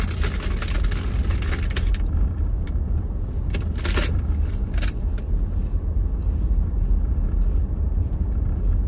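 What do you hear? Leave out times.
A car driving slowly on a snow-covered street, heard from inside the cabin as a steady low rumble.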